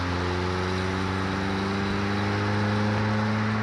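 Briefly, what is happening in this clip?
Vauxhall C16SE four-cylinder engine in a classic Mini running under way, heard from inside the cabin over road noise.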